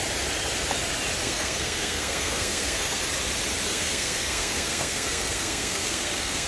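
Rushing water of a mountain stream or waterfall, a steady, even rushing noise.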